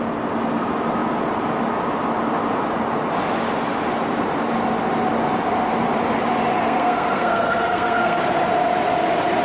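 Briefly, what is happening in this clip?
A Shinkansen train pulls slowly in on the adjacent track.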